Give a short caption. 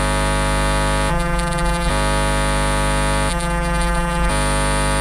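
Steady electrical mains hum with a buzzing edge, unchanging and with no other sound over it.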